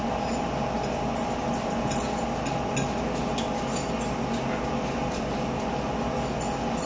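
Light clicks and taps of metal forks on plates, with chewing and eating sounds, over a steady hum.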